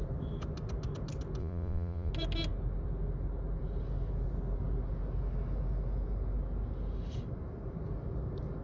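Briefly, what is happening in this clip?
Steady low rumble of road and engine noise heard from inside a car driving on a highway.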